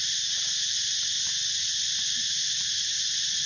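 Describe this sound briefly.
Steady chorus of insects: a continuous, shrill, high-pitched buzz that does not let up.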